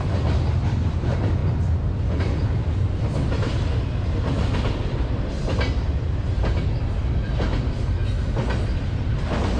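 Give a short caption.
Double-stack intermodal container train rolling past: a steady low rumble from the cars' wheels and trucks, with repeated clicks and clacks of the wheels on the rails.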